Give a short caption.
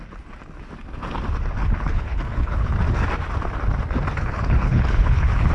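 Wind buffeting the microphone over the rattle and crunch of mountain bike tyres rolling over loose gravel and rocks.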